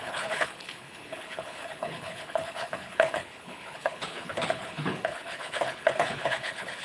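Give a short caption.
Chalk writing on a chalkboard: a run of short, irregular scratching strokes and light taps as words are written out.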